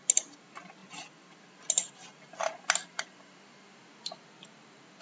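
Irregular sharp clicks of a computer mouse and keyboard, about ten over six seconds, some in quick pairs, over a steady low hiss.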